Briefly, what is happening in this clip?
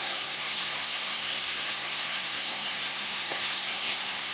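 Sliced onions, red bell peppers and fennel sizzling steadily in a stainless steel skillet as they are stirred, cooking down in oil.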